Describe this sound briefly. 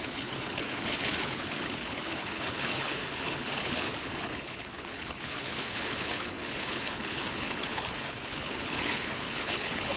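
Heavy rain beating steadily on window glass, a dense, even downpour heard from inside behind the glass.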